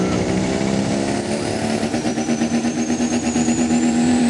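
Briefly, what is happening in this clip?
Dodge Ram diesel pulling truck at full throttle hauling a weight-transfer sled.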